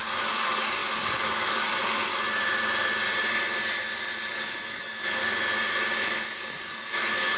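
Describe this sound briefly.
Ryobi belt sander running steadily while a steel batarang is pressed to the belt, grinding the paint off its bevel.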